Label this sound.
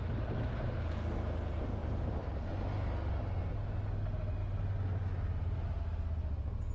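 side-by-side engine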